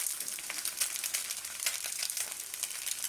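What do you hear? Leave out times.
Egg frying in oil in a non-stick pan and being flipped with a spatula.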